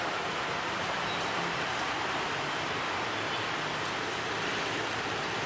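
Steady, even hiss of outdoor background noise with no distinct event in it.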